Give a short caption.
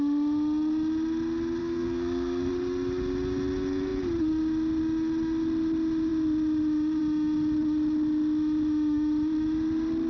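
Yamaha R6 inline-four sportbike engine heard onboard, over wind noise. The revs fall as the rider slows into a corner.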